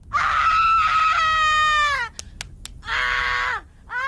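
A person screaming: two long held screams, the first about two seconds long, the second shorter, each dropping in pitch as it ends, with a few sharp clicks in the gap between them.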